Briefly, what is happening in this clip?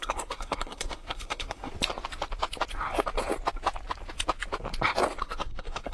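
Close-miked eating: wet chewing and lip-smacking clicks.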